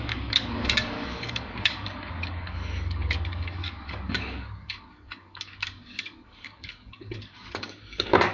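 Repeated clicks and light rattles of a plastic sewing-machine foot-pedal housing and its metal contact parts being handled and adjusted, with a low steady hum through the first half that then stops.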